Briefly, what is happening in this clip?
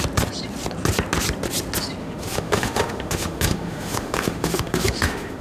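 Tarot cards being shuffled by hand, a rapid, uneven run of card clicks.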